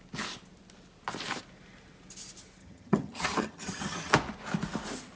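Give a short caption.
Powdery gym chalk scooped by hand and dropped into a metal mesh sieve.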